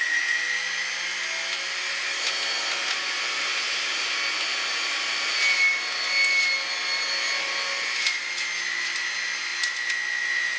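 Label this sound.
juicer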